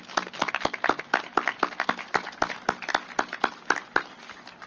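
A small group clapping, with one person's sharp claps loud and close to the microphone. The clapping stops about four seconds in.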